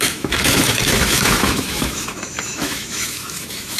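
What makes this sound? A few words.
paper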